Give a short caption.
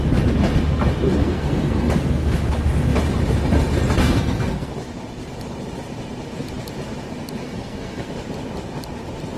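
Passenger train running, the steady rumble of the coaches on the track heard from beside the coach.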